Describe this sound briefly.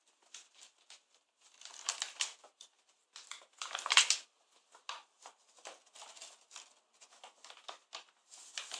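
Brown paper bag crinkling and rustling in irregular bursts, with a cat inside it moving about while the bag is handled.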